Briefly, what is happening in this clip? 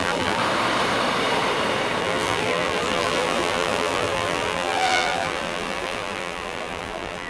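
Northern diesel multiple unit passing close by on the rails.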